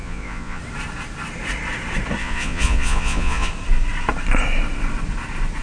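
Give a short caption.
A round makeup-style mop brush dabbing and scrubbing acrylic paint onto hardboard: a steady scratchy rustle broken by many light taps.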